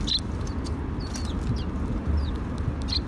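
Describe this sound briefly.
Eurasian tree sparrows chirping in short, scattered calls as the flock feeds, with a few louder chirps standing out, over a steady low background rumble.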